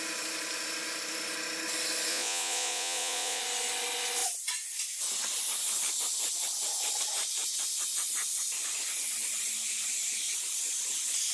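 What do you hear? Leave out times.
Compressed-air paint spray gun hissing in a series of bursts as motorcycle engine parts are spray-painted.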